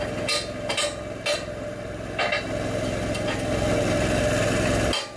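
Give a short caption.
Small gas engine of a homemade bandsaw mill running.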